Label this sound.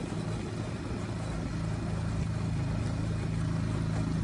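outboard motor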